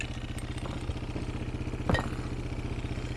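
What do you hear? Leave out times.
ATV engine idling steadily. A few sharp clicks and clanks come as empty spray paint cans are handled and set down on its hard plastic rear cargo box.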